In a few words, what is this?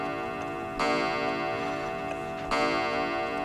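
mantel clock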